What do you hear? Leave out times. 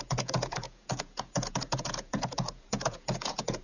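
Typing sound of keys being struck.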